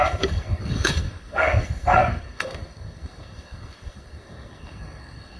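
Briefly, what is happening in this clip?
A 37mm launcher fires a chalk round on a light 15-grain charge of Triple F Pyrodex.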